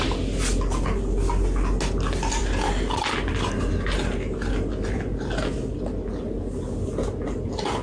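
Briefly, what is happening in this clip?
A dog chewing a small treat, with faint, irregular crunches.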